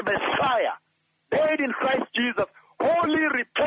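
Speech only: a man speaking in short phrases, with a pause of about half a second about a second in.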